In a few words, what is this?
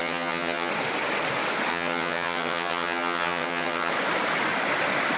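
stream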